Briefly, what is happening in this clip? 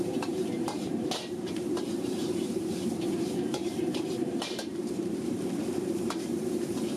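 Rice for Yang Zhou fried rice stir-frying in a hot wok: steady sizzling, with the metal wok ladle repeatedly scraping and clinking against the wok.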